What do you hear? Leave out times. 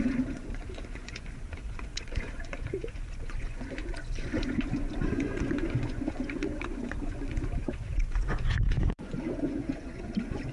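Muffled underwater sound of seawater heard through a submerged camera, with gurgling and sloshing and scattered small clicks.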